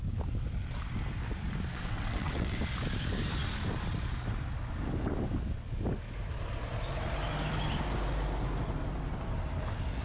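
City street ambience: a steady low rumble of wind on the microphone mixed with traffic noise, with a few short knocks.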